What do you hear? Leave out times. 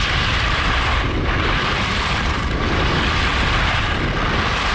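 Skis scraping and carving over groomed snow at speed, with wind rushing loudly on the microphone.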